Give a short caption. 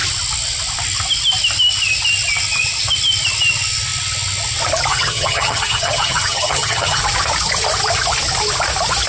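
Water trickling and splashing.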